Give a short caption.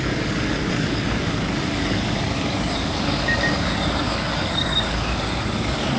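Road traffic.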